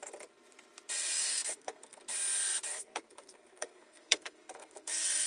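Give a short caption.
Ryobi cordless drill boring pocket holes into a wooden board through a Kreg K4 pocket-hole jig.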